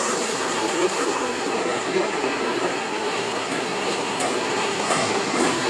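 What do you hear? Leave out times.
New York City subway 6 train of R62A cars running along the elevated tracks, a steady rumble and rattle of steel wheels on rail.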